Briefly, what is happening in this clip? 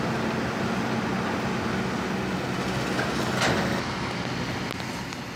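Kobelco SK200-10 hydraulic excavator's diesel engine running steadily under work, with scattered clicks and clanks.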